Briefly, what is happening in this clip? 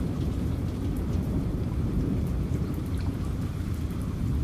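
Thunderstorm sound: a dense low rumble of thunder with rain crackling faintly above it, slowly fading.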